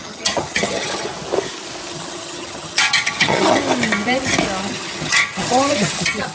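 A metal spoon stirring and scraping through chunks of smoked pork and sausage frying in a pot, with the food sizzling and the spoon clicking against the pot. The stirring gets louder and busier about three seconds in.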